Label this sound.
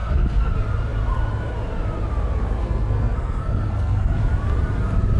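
siren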